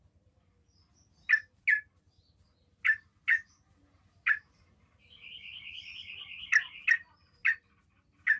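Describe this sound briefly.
Yellow-vented bulbul (trucukan) giving its basic call.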